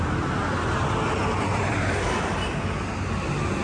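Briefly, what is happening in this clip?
Road traffic: a steady hum of vehicles with several passing close by.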